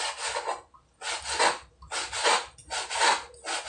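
Kitchen knife slicing raw bacon on a plastic cutting board: about five rasping strokes at an even pace as the blade is drawn through the meat against the board.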